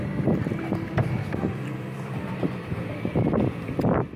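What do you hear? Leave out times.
A few knocks and bumps as a hand handles the case of a Bluetti EB240 battery power station.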